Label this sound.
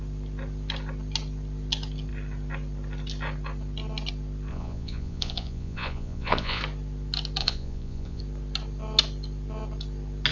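screwdriver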